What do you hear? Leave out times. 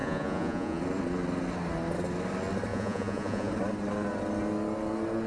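Two-stroke motorcycle engine running while riding. Its pitch climbs several times as it accelerates and falls back between the rises.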